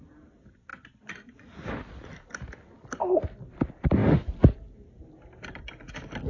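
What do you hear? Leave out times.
Close handling noise: cloth rubbing against the phone's microphone, with scattered small clicks and knocks as plastic LEGO pieces are moved about.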